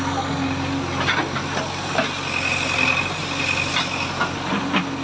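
Diesel engine of heavy machinery running steadily, with a few short knocks about one, one and a half and four and a half seconds in.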